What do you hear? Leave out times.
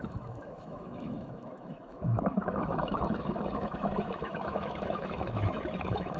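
Scuba diver breathing through a regulator underwater.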